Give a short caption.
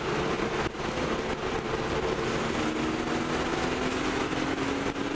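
BMW 325i's straight-six engine under hard acceleration, heard from inside the cabin: its note climbs steadily in pitch several times and falls back lower each time, over a steady rush of wind and road noise.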